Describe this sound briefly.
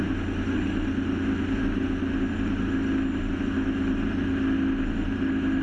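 Speedboat engines running at high speed over a steady rush of wind and water.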